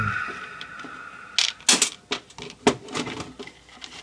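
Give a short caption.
Fingers fishing small metal locomotive buffers out of a clear plastic parts tub: scattered sharp clicks and taps of the parts and the plastic, with rubbing against the tub.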